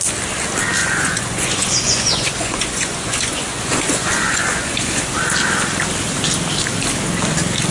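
Crows cawing several times, each caw short and spread a few seconds apart, over faint scattered clicks.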